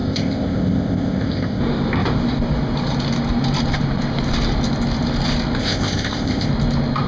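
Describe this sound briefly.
Scattered small clicks and rustles of a small object being handled, over a faint steady low hum of room tone.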